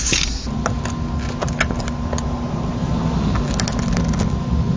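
Small sharp clicks and taps of hands handling the plastic parts of an opened headset ear cup and its circuit board, a few scattered knocks over a steady low hum.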